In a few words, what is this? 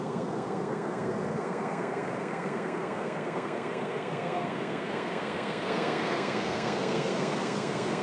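ocean waves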